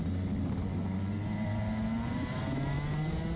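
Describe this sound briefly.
Onboard sound of a racing kart engine under full throttle.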